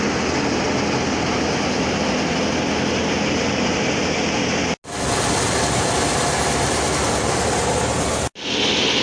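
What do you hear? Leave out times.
Tractor-driven wheat thresher running under load as wheat sheaves are fed into it.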